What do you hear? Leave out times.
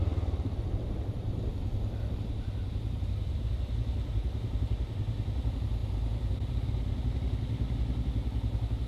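Motorcycle engine running steadily while the bike is ridden along a rough dirt track, heard close up from the rider's helmet.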